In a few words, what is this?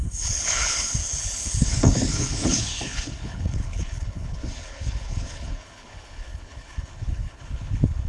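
garden hose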